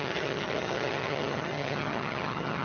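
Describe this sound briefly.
Car engines revving hard while tires spin and smoke on asphalt as cars do donuts. A loud, continuous wall of noise.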